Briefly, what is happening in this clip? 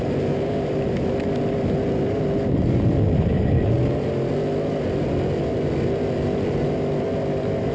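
Dirt-track race car's engine running hard, heard from inside the cockpit. Its pitch drops and climbs again several times through the lap as the throttle is lifted and reapplied.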